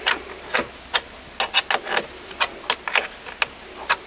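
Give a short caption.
Irregular metal clicks and taps of a small wrench on car battery terminal clamps as the clamps are pushed back onto the posts and their bolts lightly tightened.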